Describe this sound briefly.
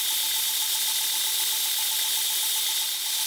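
Belt grinder running steadily while a bevel is ground onto the front of knife-handle scales held against the belt.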